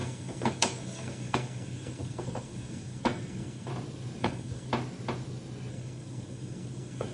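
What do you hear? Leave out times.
Wooden spatula stirring corn, onion and bell pepper in a hot oiled skillet, the vegetables sizzling softly, with irregular clicks and scrapes as the spatula knocks against the pan.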